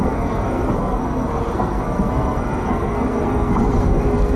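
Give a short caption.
Steady low rumble with a faint steady hum: open-air background noise aboard a small boat in a harbour.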